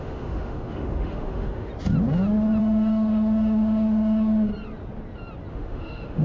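A foghorn sounding two long, low blasts over the wash of ocean waves. Each blast slides up in pitch as it starts and then holds steady. The first lasts about two and a half seconds, and the second starts near the end. Short high cries repeat throughout.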